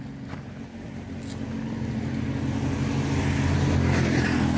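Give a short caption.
Small petrol engine running.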